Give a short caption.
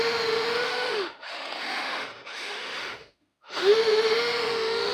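Kyosho Blizzard RC snowcat's two brushed Traxxas Titan 380 electric motors whining as the tracks are driven through deep snow, the pitch rising and falling with the throttle and stopping briefly several times.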